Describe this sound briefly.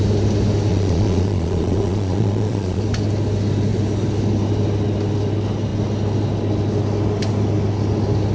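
Steady, loud drone of a turboprop airliner in flight as heard inside the cabin, with a strong low hum from the engines and propellers.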